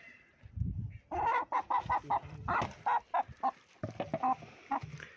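A chicken squawking in a fast run of loud, repeated calls lasting about four seconds, the alarm call of a bird being caught and held by hand. A low thump comes just before the calls start.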